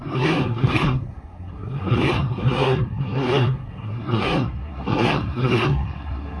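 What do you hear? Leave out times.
1946 Chevrolet Fleetmaster's inline-six being cranked by its 6-volt starter.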